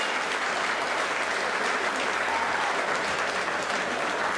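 Crowd applauding steadily after a fight result is announced.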